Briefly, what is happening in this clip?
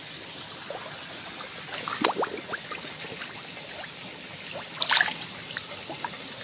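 Water trickling in a shallow, nearly drained fish pond, broken by a few short splashes in the muddy water. A steady thin high tone runs over it.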